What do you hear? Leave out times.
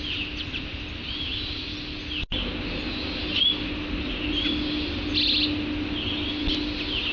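Small songbirds chirping and twittering in short, high calls and quick trills over a steady low hum.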